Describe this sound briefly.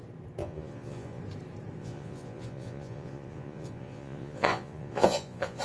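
Spoon clinking and tapping against a dish while cabbage-roll filling is scooped out.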